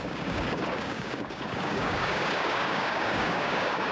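Heavy storm wind blowing across the microphone aboard a sailing schooner, over the steady rush of rough sea. It eases briefly about a third of the way in, then picks up again.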